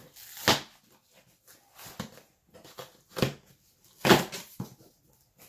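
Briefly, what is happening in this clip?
Stapled corrugated cardboard box flaps being pried and torn open by hand.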